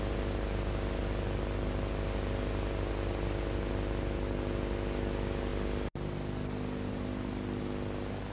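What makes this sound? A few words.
hum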